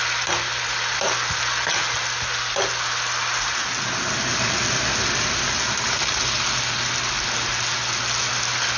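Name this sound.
frying pan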